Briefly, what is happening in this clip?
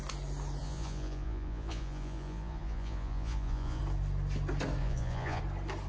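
A steady low hum under scattered light knocks and clicks.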